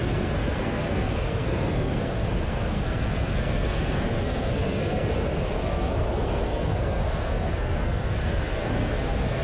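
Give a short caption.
Surf washing onto a sandy beach, with wind buffeting the microphone in a low rumble.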